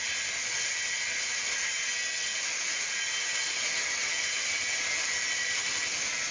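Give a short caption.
Handheld angle grinder cutting steel: the disc runs against the metal with a loud, steady high-pitched hiss and whine.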